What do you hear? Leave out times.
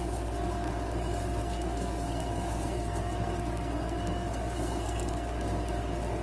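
Steady hum of a running machine: a constant low drone with a few steady whining tones over an even hiss, unchanging throughout.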